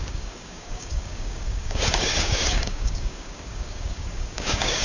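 Spinning reel being cranked in short spurts of just under a second, twice, with pauses between: the stepped retrieve of a jig. A low rumble runs underneath.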